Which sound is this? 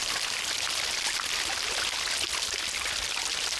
Sound effects > Natural elements and explosions
250710 20h26 Esperaza Place de la laïcité - NW edge -Close-up of Top of western fountain - MKE600
Subject : Recording the fountain from Place de la laicité in Esperaza. Here focusing on the top of the western tower. Sennheiser MKE600 with stock windcover P48, no filter. Weather : Processing : Trimmed in Audacity.
Shotgun-mic, Shotgun-microphone, 11260, Esperaza, close-up, FR-AV2, MKE600, July, Aude, Tascam, Single-mic-mono, MKE-600, Juillet, water, Hypercardioid, 2025, output, Sennheiser, Fountain